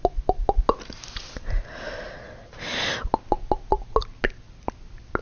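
ASMR mouth sounds made right on a microphone: quick runs of wet mouth pops and clicks, about five a second. The pops stop about a second in for a few seconds of breathy hissing, then start again.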